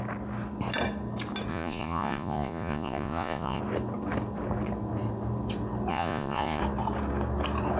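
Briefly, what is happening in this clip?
A person biting and chewing a chunk of frosty white ice.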